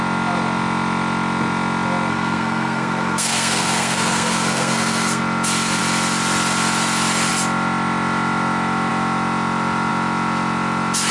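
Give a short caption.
Compressed-air spray gun hissing in bursts as the trigger is pulled and released, spraying PU wood polish.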